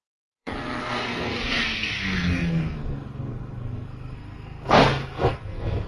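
Street traffic with an engine passing, then a loud crash about four and a half seconds in and a second, smaller bang half a second later. It is a motorcycle colliding with a turning SUV and going down on the road with its riders.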